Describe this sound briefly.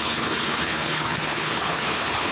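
Kubota tractor's diesel engine running steadily as it tills a flooded rice paddy.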